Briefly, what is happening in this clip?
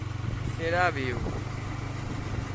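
Motorcycle engine running steadily while riding at road speed, a low even drone throughout.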